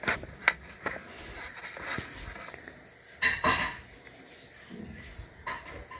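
Fingertips tapping on a tablet's touchscreen keyboard while typing: a few sharp clicks in the first second, a louder clatter about three and a half seconds in, and fainter ticks near the end.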